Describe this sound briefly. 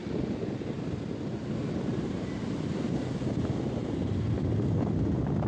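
Wind buffeting the microphone of a moving two-wheeler, over a steady rumble of its running and the road.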